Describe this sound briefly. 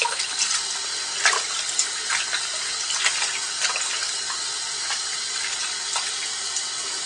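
Hot tap water pouring in a steady stream into a basin of soapy water, with small splashes as a gloved hand swishes through the water.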